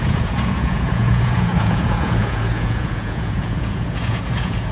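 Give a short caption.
CrossCountry Voyager diesel multiple unit's underfloor diesel engines running as the train rolls along the platform, a steady low drone.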